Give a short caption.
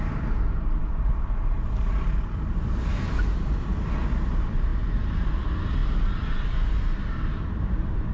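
Car driving at town speed, heard from inside the cabin: a steady low rumble of engine and tyre noise.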